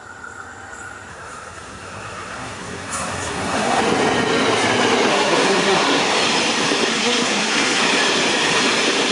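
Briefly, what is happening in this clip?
A diesel-hauled passenger train of ex-JR Hokkaido 14-series coaches passing close by at speed.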